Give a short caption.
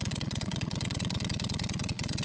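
Harley-Davidson XL1200X Forty-Eight's 1200 cc air-cooled V-twin running loud through unbaffled straight-pipe exhaust. It idles steadily.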